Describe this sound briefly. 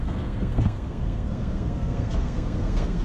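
1974 Ford F600 grain truck's engine running steadily as the truck drives along a dirt lane, heard from inside the cab, with scattered clicks and rattles from the cab.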